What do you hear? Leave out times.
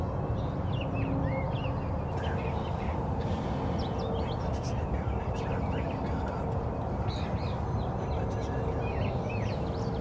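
Small songbirds chirping and trilling in many short, scattered calls over steady low background noise.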